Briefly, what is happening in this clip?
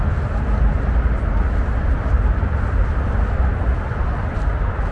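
Steady low rumble of distant road traffic, an even wash of sound with no distinct vehicles passing.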